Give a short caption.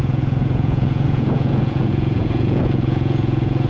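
Motorcycle engine running at a steady pitch while riding, with no revving up or down.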